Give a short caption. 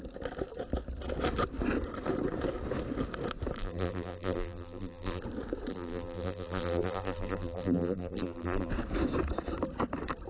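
Muffled underwater sound of water moving around a submerged camera, with bubbling and many small clicks and crackles throughout.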